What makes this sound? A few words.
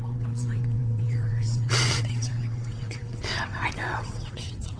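whispering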